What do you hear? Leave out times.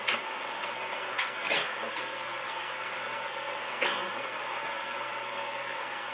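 Electric motor of a homemade screw-cone log splitter running with a steady hum while its spinning threaded cone bores into pieces of wood.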